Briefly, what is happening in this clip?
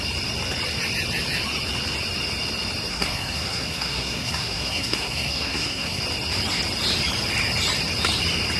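Night insect chorus: crickets trilling steadily at two high pitches.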